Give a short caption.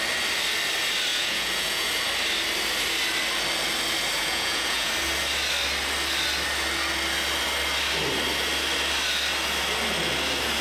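Small electric drive motors and gears of radio-controlled model farm machines whining as they drive.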